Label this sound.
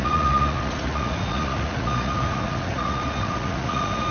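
backup alarm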